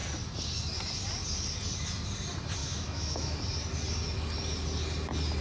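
Insects chirping steadily in the background over a low steady hum, with two small sharp clicks about three and five seconds in as wires and the hard-drive unit are handled on the table.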